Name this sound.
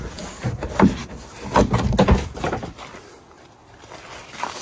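knocking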